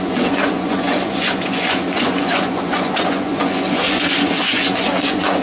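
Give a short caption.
Rustling and crinkling of polystyrene packing peanuts and a cardboard box being handled, with irregular clicks and scrapes throughout over a faint steady hum.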